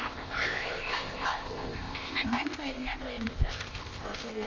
Chethalloor, Kerala, Indien - Cricket being played next to an ancient indian bath
A dry grass field, boys playing cricket, chanting songs from the nearby Shiva- and Kali Temple, a motorbike starting and driving through the playground, a man and than later a women pass by the path in which i am recording next to. When I turn around there is a huge rectangle basin with stairs leading down towards the water on one side and a washing house for women to hide themselves while bathing. Two women washing there clothes besides the washing house.